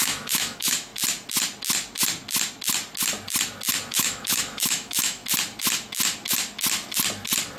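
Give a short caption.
Pneumatic radial shockwave therapy handpiece firing its pulses against the patient's shoulder.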